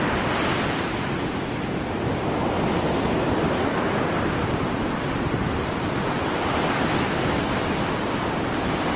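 Steady rush of beach wind and sea surf, with wind buffeting the microphone.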